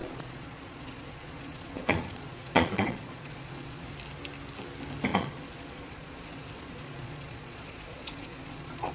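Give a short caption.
Onion and garlic sizzling in butter in a metal wok, with a steady frying hiss.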